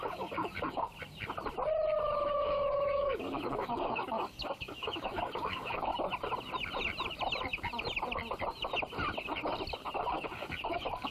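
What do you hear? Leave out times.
A flock of chickens clucking while feeding.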